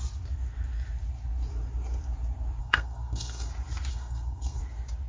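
Hands handling paper, wax paper and craft tools on a cutting mat: faint rustles and light taps, with one sharp click a little over two and a half seconds in.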